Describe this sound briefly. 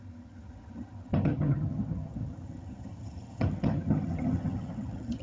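Aerial firework shells bursting.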